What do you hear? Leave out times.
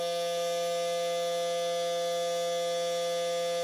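Federal Signal SD-10 outdoor warning siren sounding one steady, unwavering tone at constant pitch and loudness: the steady Alert signal of a siren test.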